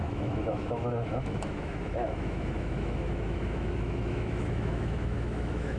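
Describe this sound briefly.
Steady engine and road rumble inside a moving tour coach, with indistinct passenger voices murmuring over it.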